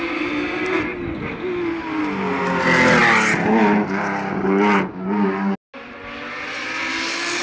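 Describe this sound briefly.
Open sports-prototype racing cars at full throttle on a hillclimb, each engine note climbing in pitch and dropping at every gear change, growing loud as the car passes close and fading away. Three separate passes, each cut off abruptly.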